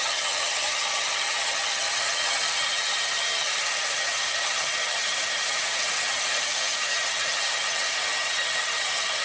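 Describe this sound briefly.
Handheld hair dryer blowing steadily: a loud, even rush of air with a thin, high, steady whine from its fan motor.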